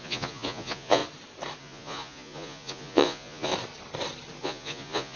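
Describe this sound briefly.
A person chewing raw young jengkol beans close to the microphone: irregular crunches and clicks.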